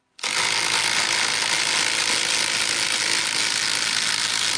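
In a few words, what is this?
impact driver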